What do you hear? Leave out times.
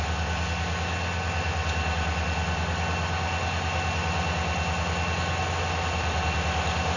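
Freight train's diesel locomotives running with a steady low drone as they approach.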